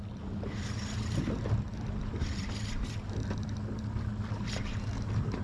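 Boat engine running steadily, with wind buffeting the microphone. A short burst of rapid clicking comes about three seconds in.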